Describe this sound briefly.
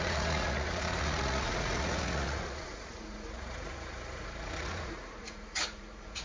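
Propane-fuelled TCM forklift engine running as the forklift drives, its pitch rising and falling with the throttle.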